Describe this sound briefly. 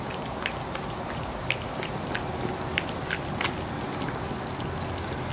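An old cat eating soft tofu from a plate.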